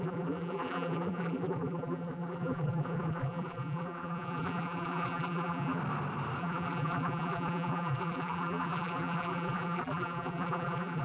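Rocket sled's rocket motors firing during a high-speed track run: a loud, steady rushing noise over a low hum, with one brief dip about nine and a half seconds in.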